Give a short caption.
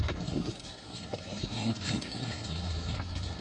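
Occasional clicks and clunks from a cast-iron lever hand juicer being worked and lime halves being handled, over a low steady rumble.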